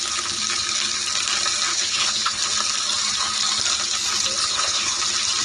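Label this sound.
frying food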